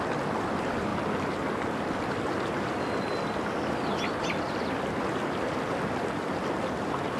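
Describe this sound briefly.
Shallow stream water running steadily among rocks, with a few faint, short high bird chirps now and then.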